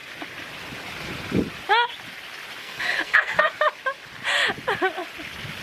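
A woman and a man laughing in short bursts, with a steady rushing noise underneath.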